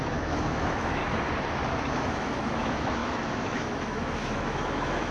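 Steady street noise, mostly the hum of road traffic.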